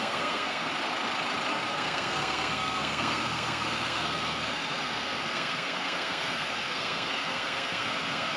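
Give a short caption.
Diesel engine of a JCB backhoe loader running steadily.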